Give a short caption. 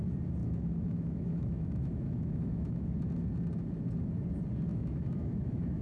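Cabin noise of an Airbus A330-300 climbing after takeoff, heard from a window seat over the wing: the steady rumble of its GE CF6-80E1 turbofan engines and the rush of air, with a constant low drone and no change in level.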